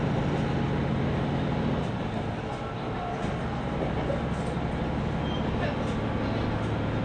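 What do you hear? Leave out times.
Mizushima Rinkai Railway MRT300 diesel railcar running.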